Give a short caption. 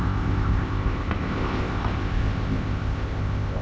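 Steady low rumble and hiss of background noise.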